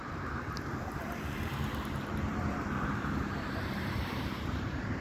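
A distant vehicle passing: a steady low rumble with a faint engine hum that swells toward the middle and eases off again.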